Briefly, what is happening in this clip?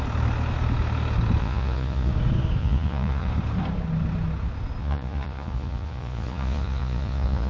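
Tractor loader-backhoe engine running steadily as the machine levels dirt with its front bucket.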